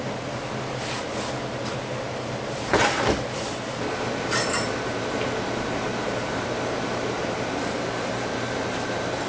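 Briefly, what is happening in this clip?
Steady whir and low hum of running kitchen fans, with a few metal clinks from steel meat hooks being handled.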